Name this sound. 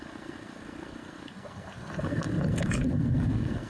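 water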